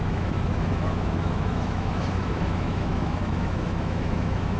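Boat engine running with a steady low drone, unchanging throughout.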